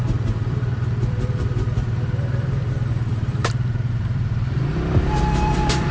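Small motorbike engine idling steadily with a low hum. There is one sharp click about three and a half seconds in, and near the end the sound grows louder and busier.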